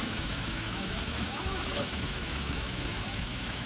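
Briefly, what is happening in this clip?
Barbecue chicken sizzling on a gas grill over open flame: a steady hiss, with a low rumble underneath.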